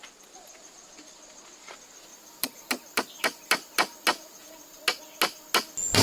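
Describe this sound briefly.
Hammer driving nails into a wooden pole.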